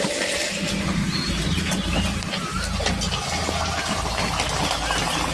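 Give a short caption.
Rice vadas deep-frying in hot oil: a steady sizzle.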